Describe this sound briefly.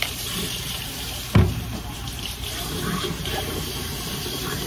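Tap water running into a sink while hair is being washed.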